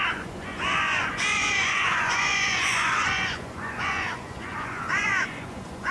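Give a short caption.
A flock of hooded crows cawing harshly and without let-up, agitated after one of their number has been shot.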